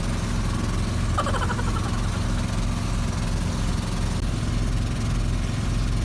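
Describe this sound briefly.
Outrigger boat's engine running steadily as the boat travels over open sea.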